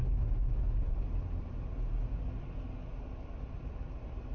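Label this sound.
car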